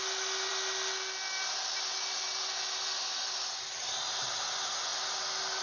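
Router fitted with a 1/4-inch roundover bit running at full speed and cutting along the edge of a wooden board to round it over: a steady high-pitched whine mixed with cutting noise, dipping briefly about three and a half seconds in.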